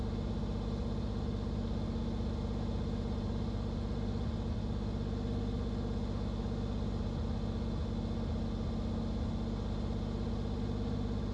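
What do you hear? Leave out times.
BMW S50 straight-six in an E36 idling steadily, heard from inside the stripped cabin.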